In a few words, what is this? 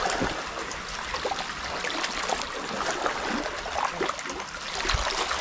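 sea waves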